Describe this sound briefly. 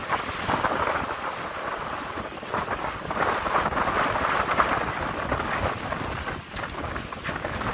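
Wind buffeting the microphone over the rush and splash of water along a catamaran's hulls as it moves through open sea, the water noise rising and falling in surges.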